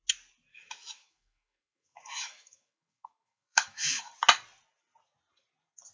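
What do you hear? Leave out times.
A person chewing pork ribs close to the microphone: irregular wet mouth clicks and lip smacks.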